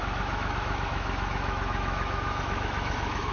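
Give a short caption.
IMT 539 tractor's three-cylinder diesel engine running steadily at low revs while it crawls along a forest track towing an empty trailer.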